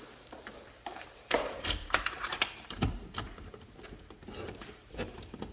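A key being worked in a French door's lock: a run of irregular sharp metallic clicks and knocks, starting about a second in.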